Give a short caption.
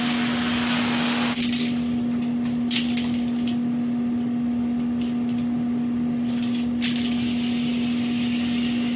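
Valspar flat white paint-and-primer aerosol spray can hissing in long, steady passes.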